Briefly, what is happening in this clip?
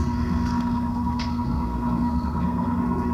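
Steady electrical hum over a low rumble: the room tone of a large indoor riding arena, with a few faint soft ticks.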